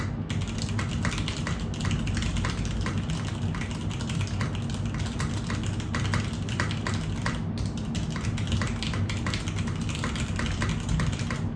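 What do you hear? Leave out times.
Continuous typing on a Salamander TKL mechanical keyboard with unlubricated stock Cherry MX Brown switches, five years broken in, under Cherry-profile POM keycaps. The board is sandwich-mounted on a PBT plate with no dampening. The keystrokes come in a steady, unbroken run of clicks with no pauses.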